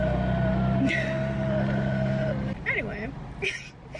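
A woman sighs and laughs inside a car, over a steady low hum that stops about two and a half seconds in.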